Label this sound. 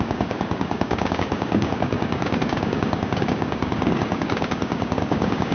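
machine gun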